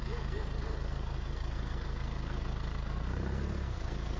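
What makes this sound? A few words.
truck engine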